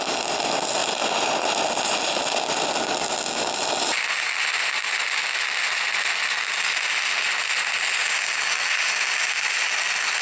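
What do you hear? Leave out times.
Stick (MMA) welding arc from a MIG-200GP welder crackling and sputtering steadily as the electrode burns.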